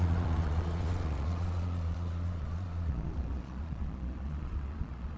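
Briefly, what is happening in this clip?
Airbus A320-family airliner jet engines.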